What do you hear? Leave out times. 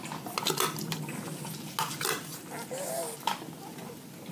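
Metal cat-food tin clinking and scraping as food is scooped out of it, in many scattered sharp clicks.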